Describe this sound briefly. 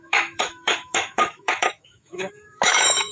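Steel combination wrench working a nut inside a manual transmission case.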